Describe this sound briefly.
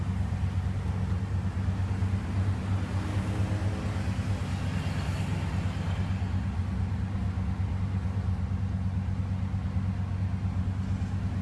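A vehicle's engine and road noise heard from inside the cabin while driving: a steady low drone, with a few soft swells as other traffic passes.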